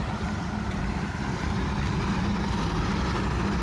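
Road traffic: a steady low rumble that slowly grows louder.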